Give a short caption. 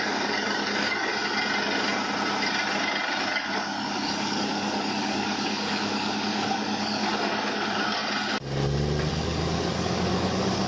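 Truck-mounted borewell drilling rig running, its engine droning steadily under a loud rush of air and spray as water and mud are blown up out of the borehole.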